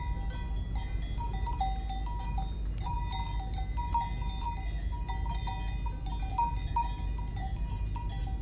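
Several cowbells of different pitches clanking irregularly and continuously, with a few louder clangs about four and seven seconds in.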